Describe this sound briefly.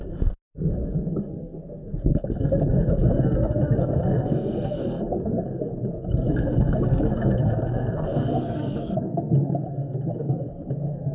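A scuba diver breathing through a regulator, recorded underwater.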